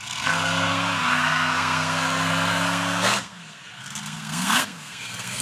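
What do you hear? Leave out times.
Monster truck engine revving up and down in repeated throttle pulls as the truck drives.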